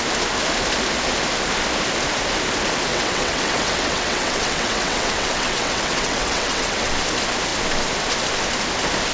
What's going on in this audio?
Rain and thunder in the countryside
Recorded from a window of a farmhouse. You hear the heavy rain coming down in the garden, water dripping from the roof and thunder.
Recorded in Gasel, Switzerland.
ambiance, weather, thunder, raindrop, ambient, storm, fieldrecording, lightning, thunderstorm, raining, recording, rain, dripping, atmosphere, thunder-storm, ambience, field-recording, soundscape, field, drops, nature, raindrops